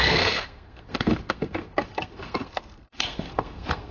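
A handheld power tool's motor whirs with a steady whine and cuts off within the first second, then a run of light clicks and knocks follows.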